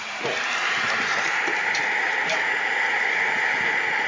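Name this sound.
hiss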